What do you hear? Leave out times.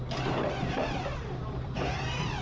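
Semi-trailer's hydraulic liftgate and a pallet jack at work over a steady low hum.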